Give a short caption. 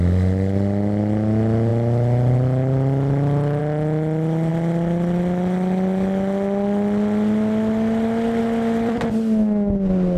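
Ford Fiesta ST180 (Mk7) turbocharged 1.6-litre four-cylinder doing two full-throttle dyno pulls. In each.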